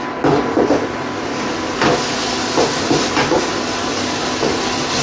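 Wooden spatula stirring grated beetroot in a kadhai, scraping and knocking against the pan about eight times at irregular intervals, over a faint steady hiss.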